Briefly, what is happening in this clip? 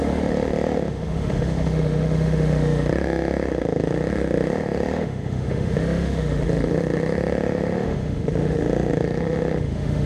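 Yamaha YZ250F dirt bike engine, heard from a camera on the bike.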